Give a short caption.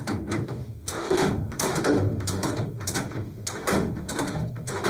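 Work noises in a small room.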